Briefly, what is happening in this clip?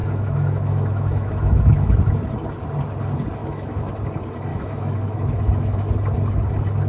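Maytag Heritage top-load washer agitating a load of towels.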